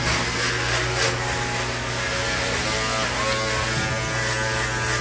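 Electric hair clippers running with a steady buzz while shaving a man's head.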